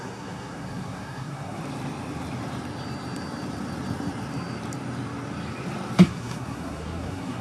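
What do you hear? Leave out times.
Small hand tool working on an iPhone 11's opened aluminium rear housing, giving a few sharp clicks and taps.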